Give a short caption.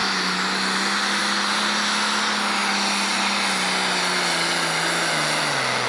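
A Pro Stock pulling tractor's turbocharged diesel engine at full power under load while it drags the weight-transfer sled, a loud steady roar with one sustained engine note.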